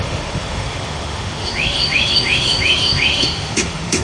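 A songbird singing a quick run of about five repeated sliding notes, followed near the end by three sharp taps.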